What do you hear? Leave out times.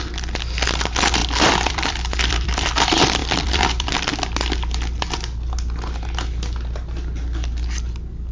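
Plastic cellophane wrapper of a trading-card cello pack being torn open and handled by gloved hands.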